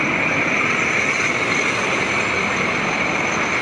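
Hino Ranger SG 280 TH's J08E six-cylinder common-rail diesel engine idling steadily.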